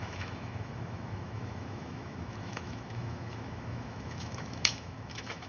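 Dry sticks being handled and broken for firewood: a few light wooden clicks, then one sharp crack of dry wood nearly five seconds in, over a steady faint outdoor background.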